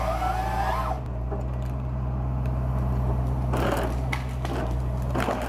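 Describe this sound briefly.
WF Trac 2460 forestry tractor's engine running steadily while its Log Max 928 harvester head fells and processes a tree. Repeated bursts of wood cracking and snapping come as the stem is fed through the head and its limbs are stripped off.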